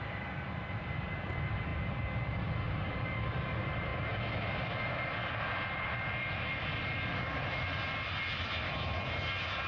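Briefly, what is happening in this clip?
Boeing 737-800 jet engines at takeoff thrust during the takeoff roll.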